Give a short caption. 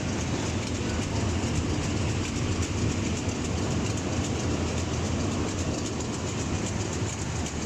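Steady mechanical clatter and whir of a French-fries production line's stainless-steel mesh belt conveyors running, with potato strips tumbling from belt to belt.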